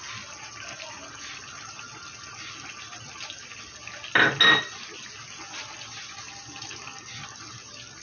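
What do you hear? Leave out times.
Pork simmering in sauce in a wok, a steady bubbling hiss, while a ladle stirs it and clicks and scrapes against the pan.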